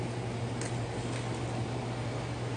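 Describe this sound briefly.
A steady low mechanical hum, with a few faint crunches from a German Shepherd chewing a pig ear.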